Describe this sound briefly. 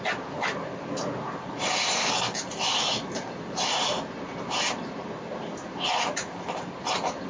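Close-miked eating sounds of rabokki.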